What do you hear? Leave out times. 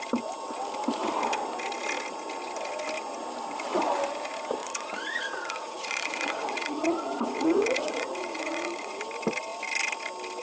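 Small metal hand tool scraping and prising bark off the rim of a cherry bowl, giving squeaky rising and falling tones with scratchy clicks now and then, over a faint steady whine.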